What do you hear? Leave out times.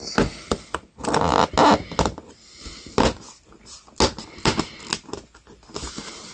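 Perforated cardboard door of an advent calendar being pushed and pried open by a fingertip: a scattered run of sharp cardboard clicks and pops, with bits of scraping and tearing between them.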